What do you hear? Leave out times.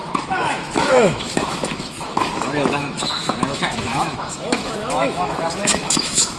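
Tennis balls struck by rackets and bouncing on a hard court, a scattered run of sharp knocks during a doubles rally.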